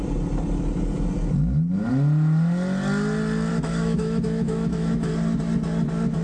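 Off-road 4x4's engine dropping nearly to idle, then revving up hard about a second in and holding steady at high revs. A quick ticking, about four clicks a second, runs over the second half.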